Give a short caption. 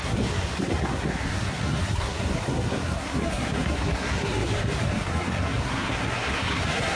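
Road traffic heard from a moving motorcycle: a steady low rumble of engines and road noise as trucks and other vehicles pass close by.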